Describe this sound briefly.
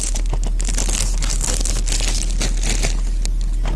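DVD packaging being crinkled and torn by hand, close to the microphone, with scattered clicks.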